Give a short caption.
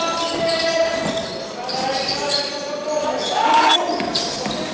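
Live court sound of an indoor basketball game: the ball bouncing on the hardwood floor amid players' shouts and calls, echoing in a large gym.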